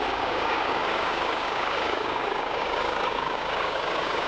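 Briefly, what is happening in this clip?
Airbus H145 helicopter's turbine engines and rotors running steadily in close flight. The pitch of the rotor and turbine noise slowly rises and falls as the aircraft moves.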